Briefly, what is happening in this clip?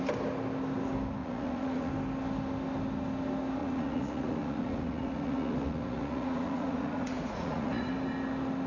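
Pines AD 35 CNC hydraulic tube bender running, its hydraulic power unit giving a steady hum while the machine cycles.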